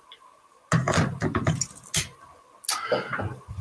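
Clicks and knocks of a Canon camera body being handled and mounted onto the rear of a Novoflex macro bellows, with a sharp click about two seconds in.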